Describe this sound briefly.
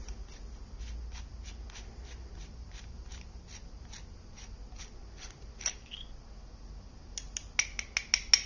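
Metal end cap of a telescopic baton being unscrewed by hand from the threaded handle.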